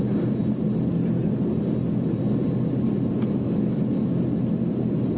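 Military transport aircraft's engines droning steadily, a loud, deep, even drone.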